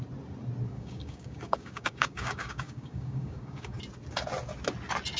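A cat scuffling with a live mouse on artificial turf: short scratchy rustles and taps from paws and bodies on the turf, in two spells, one about two seconds in and one around four to five seconds in.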